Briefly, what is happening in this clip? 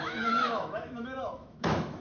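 People calling out.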